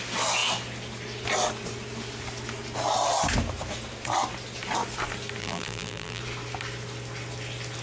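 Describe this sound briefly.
A sick Miniature Pinscher making short, noisy choking gasps, about ten at irregular intervals.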